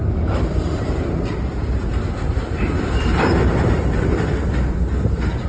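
Covered hopper car rolling slowly past on the rails: a steady low rumble from the wheels, with a clack at the rail joints about once a second, the loudest about three and a half seconds in.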